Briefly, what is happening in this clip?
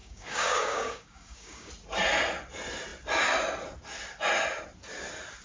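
A person breathing hard through a set of dumbbell clean and presses.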